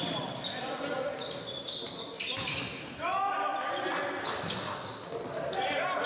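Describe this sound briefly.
A basketball bouncing on a hardwood gym floor during live play, with voices calling out across the court throughout.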